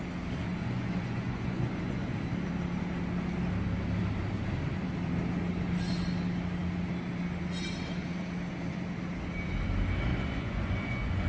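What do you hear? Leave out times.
Metal lathe running with a steady motor and gearbox hum while a turning tool cuts a bronze split bushing held in the three-jaw chuck, with a few short clicks.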